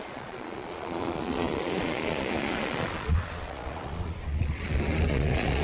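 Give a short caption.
Surf washing onto a beach in slow swells, with wind buffeting the microphone.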